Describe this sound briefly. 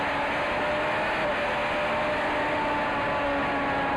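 Racing car's engine held at high revs, heard from inside the cockpit over road and wind noise.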